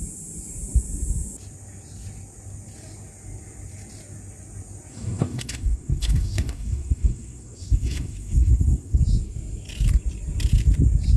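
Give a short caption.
A knife slicing a red onion held in the hand.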